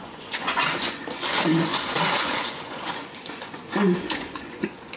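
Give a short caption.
Paper fast-food wrapper crinkling and rustling in quick, irregular crackles as a burger is unwrapped.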